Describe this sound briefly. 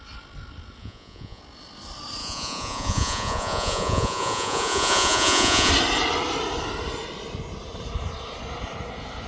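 Mephisto turbine RC jet flying a pass.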